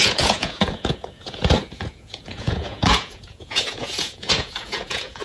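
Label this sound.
packaging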